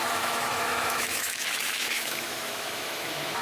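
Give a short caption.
A car's tyre slowly rolling over and crushing small objects on asphalt.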